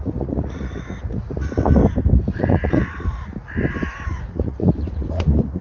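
Crows cawing, four calls about a second apart, over a low rumble. Just before the end, one sharp click of a golf club striking the ball off the tee.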